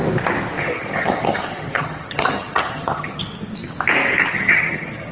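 Table tennis rally: sharp clicks of the ball off the bats and the table, about two a second, with a brief high squeak about three and a half seconds in.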